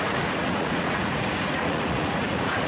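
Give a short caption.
Metso Nordberg LT125 mobile jaw crusher running under load, rock rattling and grinding through it along with diesel engine and conveyor noise in one steady, dense din.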